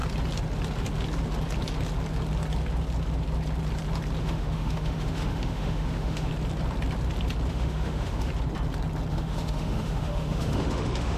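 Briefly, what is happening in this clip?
Fishing boat's engine running at a steady drone.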